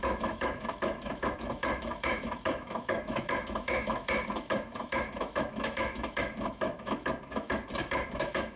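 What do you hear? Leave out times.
Hand pump of a 10-ton hydraulic shop press worked in quick strokes to bring the ram down for pressing a wheel stud into a truck hub.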